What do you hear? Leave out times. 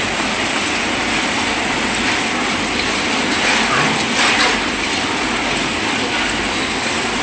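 Steady mechanical din of matchbox factory machinery running.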